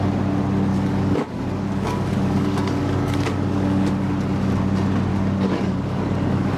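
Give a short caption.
Husqvarna YTH22V46 lawn tractor's V-twin engine running steadily under load with the mower blades engaged, cutting through tall weeds and brush.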